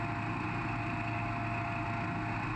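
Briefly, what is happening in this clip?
Snapper Pro SS100 36-inch stand-on mower running steadily while mowing: a constant engine drone with a steady high whine over it.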